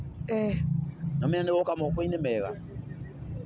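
A voice speaking in short phrases over a steady low hum of vehicle traffic.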